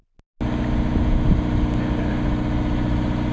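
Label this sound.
boat engine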